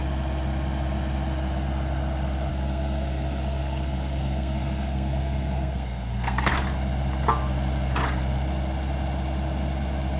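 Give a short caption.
SANY SY55C mini excavator's diesel engine running steadily at working speed, with a few sharp knocks.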